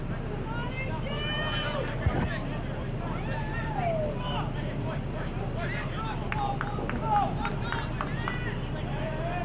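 Soccer players shouting and calling to each other across the field over a steady low hum, with one sharp thump about two seconds in.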